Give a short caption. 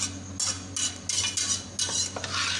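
Metal spatula scraping and stirring boiled rice in an aluminium saucepan, a series of short strokes against the pan.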